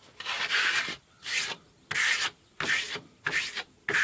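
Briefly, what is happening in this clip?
Paintbrush strokes rubbing across coop boards as paint is brushed on.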